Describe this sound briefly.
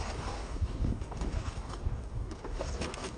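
Water splashing and sloshing beside a kayak as a hooked striped bass thrashes at the surface while it is being landed.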